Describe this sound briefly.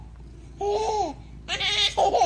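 Infant laughing in several short bouts with pauses between.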